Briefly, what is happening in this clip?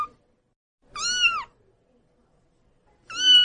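Young kitten meowing over and over while being bathed.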